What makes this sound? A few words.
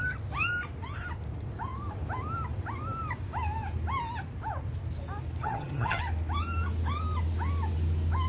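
puppy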